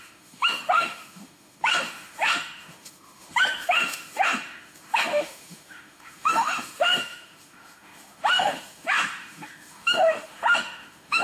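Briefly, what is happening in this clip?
Deutscher Jagdterrier barking steadily at a wild boar, baying it.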